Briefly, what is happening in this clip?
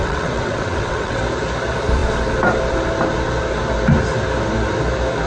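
Steady kitchen background hiss with a few light knocks as the cooking-oil bottle and other items are handled on the counter.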